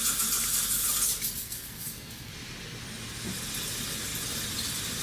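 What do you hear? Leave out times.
WFL Millturn CNC turning centre cutting a rotating metal shaft: a steady high hiss of cutting with a faint whine from the machine.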